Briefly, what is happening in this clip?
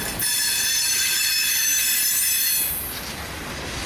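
Freight train cars rolling past close by: a steady rumble of steel wheels on the rails.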